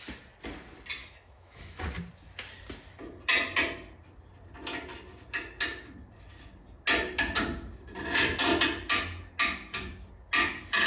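Clicks and knocks of stainless-steel Continental-kit latch hardware being handled and fitted onto a rear bumper, scattered at first and coming thicker and louder in the second half.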